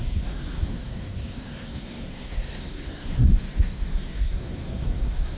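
Aerosol spray-paint can spraying in a steady hiss that stops suddenly near the end. Two dull knocks come about three and a half seconds in.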